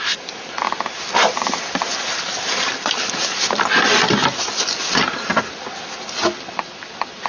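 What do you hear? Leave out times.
Thick felt-tip paint marker scraping and squeaking across a peeled round log in short, irregular strokes as scribe lines are drawn.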